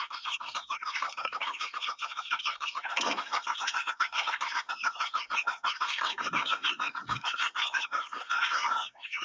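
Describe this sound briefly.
A flock of about fifty young native chickens peeping and cheeping continuously in a dense, overlapping high chorus.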